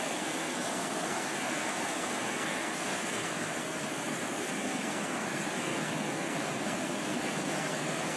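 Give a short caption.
Ocean surf: waves breaking and foam washing up the sand in a steady, unbroken noise.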